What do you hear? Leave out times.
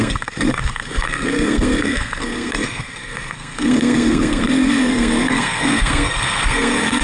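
Enduro dirt bike's engine revving up and down as the throttle is opened and closed repeatedly along a bumpy forest trail, with frequent short knocks and steady wind noise on the microphone.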